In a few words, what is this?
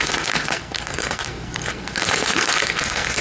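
plastic bag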